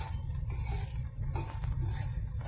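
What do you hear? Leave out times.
A metal stirring utensil clinking and scraping against a metal tawa as bitter gourd slices are turned in shallow oil, in irregular taps.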